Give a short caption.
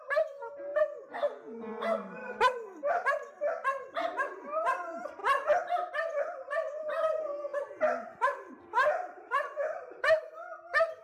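Dogs barking and howling in quick repeated bursts while pawing the keys of an upright piano, which sounds scattered held notes.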